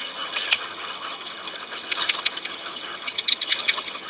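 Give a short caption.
Knife blade shaving a small piece of wood by hand.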